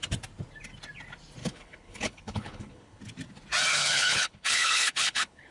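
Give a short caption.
Cordless screwdriver driving screws into a plastic battery pack housing.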